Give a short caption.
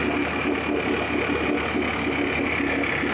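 Small outboard motor with its cowling off, running steadily during a test run, its propeller churning the water in a test drum.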